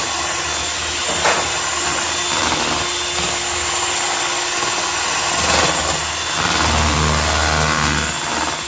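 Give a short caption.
Electric hand mixer running steadily, its beaters whipping cream in a plastic tub to churn it into butter.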